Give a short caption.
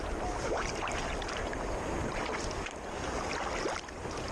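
Water slapping and splashing irregularly against the hull of a sea kayak paddled over choppy sea, heard close from a camera on the bow deck, with wind rumbling on the microphone.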